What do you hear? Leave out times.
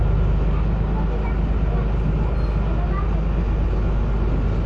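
City bus engine running while the bus drives, heard from inside the passenger cabin as a continuous low drone.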